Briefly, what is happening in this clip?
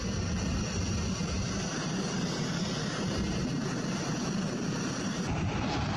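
Jet engines of a twin-engine widebody airliner climbing out after takeoff: a loud, steady roar of engine noise.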